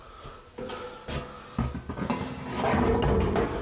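A thin rusted sheet-metal backsplash panel being handled and set against the wall behind a kitchen sink: a few light knocks, then a louder metallic rattle and scrape about three seconds in as the sheet flexes and meets the wall and counter.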